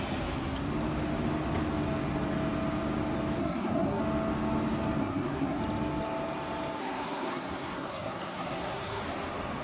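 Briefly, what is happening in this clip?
Hitachi Zaxis 350 excavator's diesel engine and hydraulics working steadily under load, the engine note shifting in pitch as the machine digs and swings.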